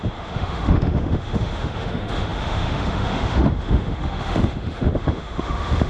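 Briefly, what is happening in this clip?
DAF CF articulated lorry's diesel engine running as the rig manoeuvres slowly at low speed.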